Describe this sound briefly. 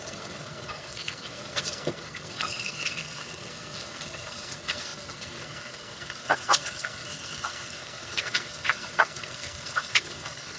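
Leafy vines rustling as they are handled, with scattered small snaps.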